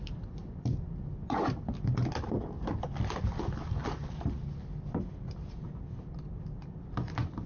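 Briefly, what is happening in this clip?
A cardboard trading-card box handled and opened by hand.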